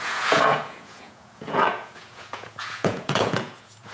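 Tools being picked up and set down on a work surface: three dull knocks and rustles, spaced a second or so apart.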